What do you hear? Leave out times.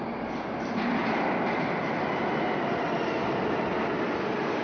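New York City subway train on the L line pulling into an underground station.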